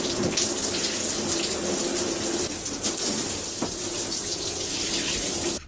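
Water running steadily from a bathroom sink tap, shut off suddenly near the end.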